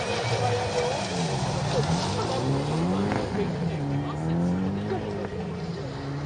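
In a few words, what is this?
car engine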